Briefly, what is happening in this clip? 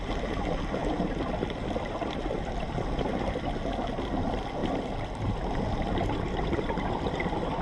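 Underwater ambience on a coral reef, heard through a submerged camera.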